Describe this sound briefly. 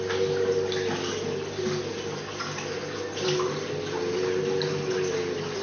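Reef aquarium water trickling and splashing, with small drips over a steady low hum from the tank's pumps.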